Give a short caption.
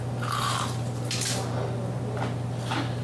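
Close-up crunching and chewing of crispy air-fried chicken wings coated in crushed Flamin' Hot Cheetos, with irregular crackling bites over a steady low hum.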